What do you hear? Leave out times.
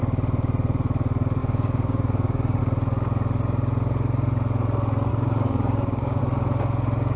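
ATV engine running steadily at an even pitch, with a few sharp clicks along the way.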